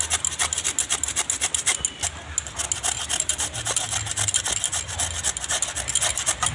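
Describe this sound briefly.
A carrot being grated on a flat metal hand grater: quick, repeated rasping strokes.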